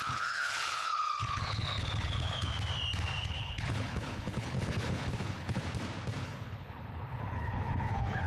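Professional aerial fireworks going off. Whistling tones fall in pitch over the first few seconds. From about one and a half seconds in, a dense barrage of bangs and crackling shell bursts sets in and keeps going.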